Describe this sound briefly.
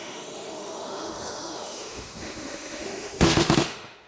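Black-powder mini cannon with a bronze barrel.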